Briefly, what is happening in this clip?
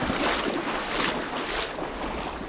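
Shallow, cobble-bedded river water rushing and splashing, with wind buffeting the microphone.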